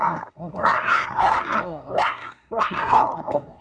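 A man imitating a dog with his voice: a run of barks and growls that rise and fall in pitch.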